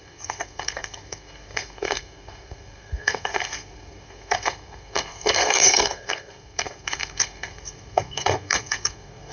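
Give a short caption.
A cardboard-backed plastic blister pack being torn and crinkled open by hand. It is an irregular string of short rips and crackles.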